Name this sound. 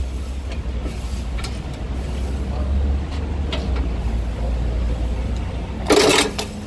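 button press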